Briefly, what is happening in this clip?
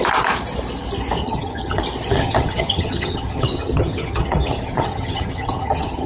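Homemade glitter slime being worked by hand, giving a string of faint wet clicks and squelches.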